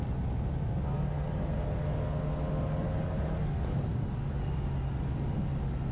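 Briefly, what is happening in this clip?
2007 Mercury 250 hp 3.0-litre EFI V6 two-stroke outboard running steadily at speed on a ski boat, over a rush of water.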